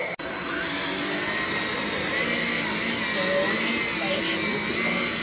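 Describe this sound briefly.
Shark Rocket cordless stick vacuum running with a steady whine, its brush head moving over a hardwood floor.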